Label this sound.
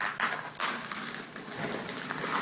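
wicker basket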